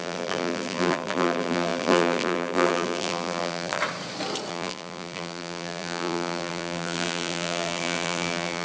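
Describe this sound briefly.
Automatic can-filling line running: aluminium cans clinking and knocking together as they move through the machine, over a steady mechanical clatter and hiss from the filler.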